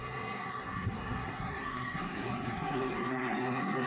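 Snowmobile engine held at steady high revs as the sled skims across open water, growing louder as it approaches.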